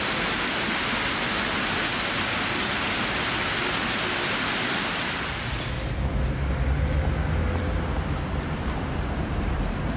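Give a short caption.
Fountain jets splashing into a stone basin, a steady rush of water.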